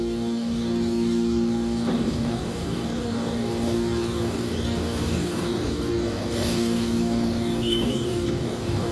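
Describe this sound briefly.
Hydraulic power unit of a metal scrap baler running.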